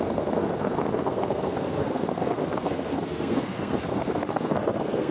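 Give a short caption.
Ocean surf breaking and washing up the beach, with wind buffeting the microphone in an unsteady rush.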